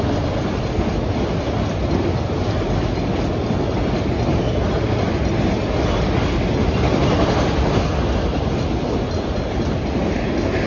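Autorack freight cars rolling past steadily, their wheels rumbling and clacking on the rails.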